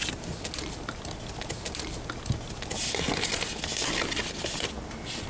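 Crinkling and rustling of things being handled at a table, with scattered small clicks and taps.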